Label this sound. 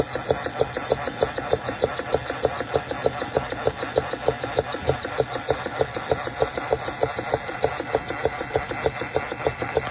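model engine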